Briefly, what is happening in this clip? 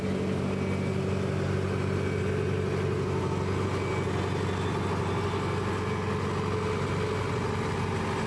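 Kubota DC-93G combine harvester's 93-horsepower turbo diesel engine running at a steady speed, a loud, even, low hum.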